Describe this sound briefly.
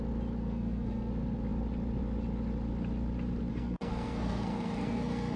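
Old 8 hp outboard motor running steadily with an even, unchanging note as it drives a small catamaran.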